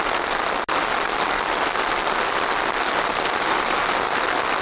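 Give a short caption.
Steady rain falling on trees, an even, unbroken hiss of drops with no change in strength.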